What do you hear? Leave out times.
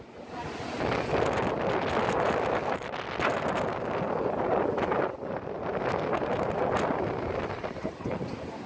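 Sea surf washing and breaking into a rocky inlet, rising and falling in surges, with wind buffeting the microphone.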